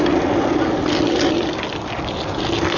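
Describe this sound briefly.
Bicycle being ridden on a trail.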